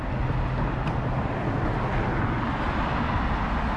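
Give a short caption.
City road traffic with wind rushing over the microphone of a moving bicycle, as cars pass alongside.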